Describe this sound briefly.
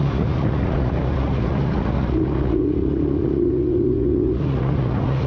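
Honda TMX 155's single-cylinder four-stroke engine running through an aftermarket Takasago muffler while riding, with wind on the microphone.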